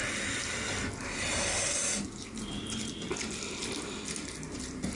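Fingers squishing and mixing rice with chicken curry gravy on a plate, a soft wet squelching.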